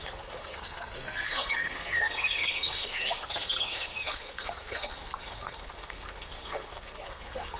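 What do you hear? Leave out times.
Songbirds singing.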